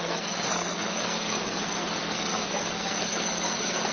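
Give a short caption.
DIY drone's motors and propellers running steadily, heard from the camera riding on the drone: a constant hum with a thin high whine over a dense rush of propeller wash.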